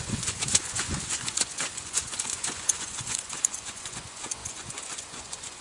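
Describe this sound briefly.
Horse's hooves thudding on a soft sand arena floor under a rider.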